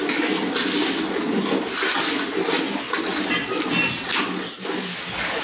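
Milk squirting in rhythmic streams into a metal pail as a cow is milked by hand.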